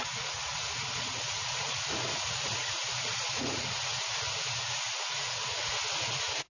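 Food frying in hot oil in a frying pan, a steady sizzle that cuts off suddenly near the end.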